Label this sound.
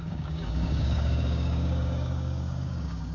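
garbage truck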